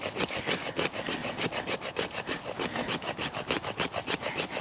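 Stainless steel blade of an Ezonda fixed-blade knife scraping a maple stick, held crosswise and drawn down the wood in quick, even strokes, several a second, to raise fuzz.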